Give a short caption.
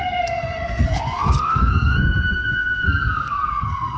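An emergency vehicle siren.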